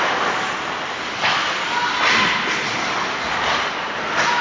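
Ice hockey play on a rink: skates hissing and scraping on the ice, with sudden sharper scrapes or stick hits about one, two and four seconds in, over the arena's general din.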